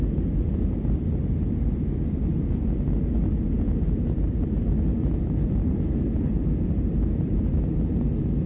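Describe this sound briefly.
Jet airliner cabin noise: the steady, low rumble of the engines and rushing air, heard from a window seat in flight.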